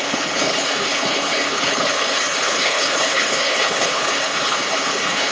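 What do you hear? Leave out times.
Handheld craft heat tool running steadily, its fan blowing hot air to dry glue on a decoupaged napkin, with a steady motor hum under the rush of air.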